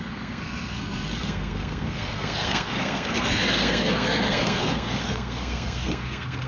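Traxxas Maxx 4S RC monster truck with a brushless Surpass 4076 2200kv motor driving across gravelly dirt: tyres scrubbing on the ground and the electric drive running, loudest as the truck passes close about three and a half seconds in.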